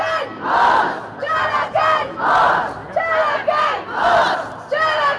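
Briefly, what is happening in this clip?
Demonstrators chanting in call and response.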